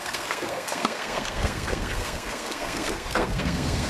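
Wind buffeting the microphone over choppy water slapping at a small boat, with a few short, sharp splashes.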